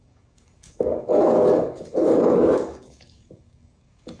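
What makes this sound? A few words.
scrape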